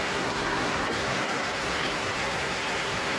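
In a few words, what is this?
rocket motor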